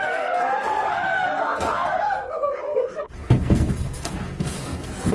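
A high-pitched, drawn-out voice wavering up and down for about three seconds. Then a couple of seconds of clattering, rustling noise, and a man's sustained yell as he jumps out of a cardboard box as a scare prank.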